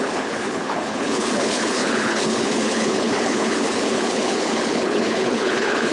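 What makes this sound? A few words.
steam locomotive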